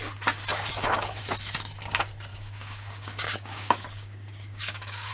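Pages of a large hardcover book being opened and turned by hand: faint paper rustles and light taps, quieter in the last second or so.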